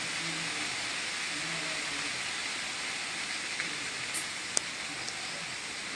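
A steady hiss with no clear source, with a faint click about five seconds in.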